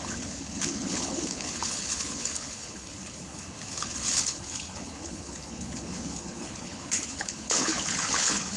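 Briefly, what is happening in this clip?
Macaques wading and splashing through shallow, duckweed-covered pond water: irregular splashes and sloshes that come in bursts.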